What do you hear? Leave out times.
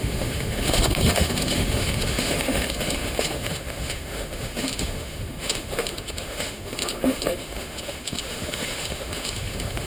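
Mountain bike rolling fast over a leaf-covered dirt trail: a steady noise of tyres on dry leaves and forest floor, with a few sharp knocks as the bike hits bumps.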